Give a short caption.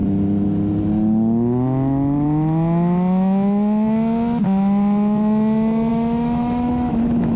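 Triumph Speed Triple RS three-cylinder engine heard from the bike's own tail while lapping a track: the engine note climbs under acceleration, drops sharply at gear changes several times, and falls away while the bike slows for corners, over steady rushing noise.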